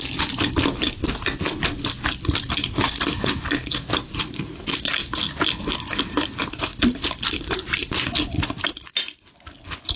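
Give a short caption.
Close-miked chewing of spicy chicken feet in broth.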